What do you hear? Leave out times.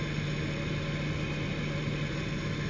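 Turner T-40 light aircraft's piston engine and propeller running steadily in flight, an even drone with a constant low tone, heard from inside the closed cockpit.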